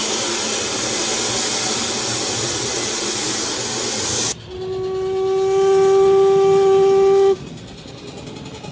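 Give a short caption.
BR Standard Class 4 steam locomotive, heard from a 1970 LP recording.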